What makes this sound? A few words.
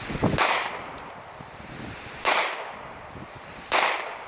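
pistol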